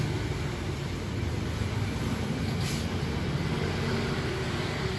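Steady low rumble of road traffic passing close by, with a brief hiss about three seconds in.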